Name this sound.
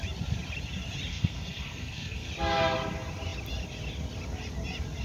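train horn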